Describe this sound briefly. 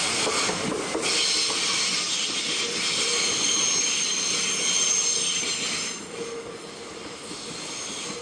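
An electric commuter train passes close by, its wheels squealing against the rails in several high, steady squeal tones.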